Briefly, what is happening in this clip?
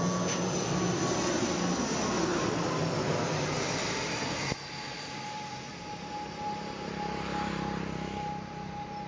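ATR 72-600 turboprop airliner on approach, its two Pratt & Whitney PW127 turboprop engines and propellers droning loudly with a steady high tone.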